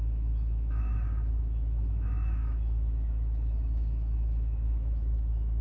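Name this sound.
crow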